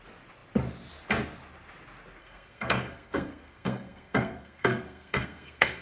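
A series of sharp knocks, each dying away quickly: two near the start, then after a pause a steady run of about two knocks a second.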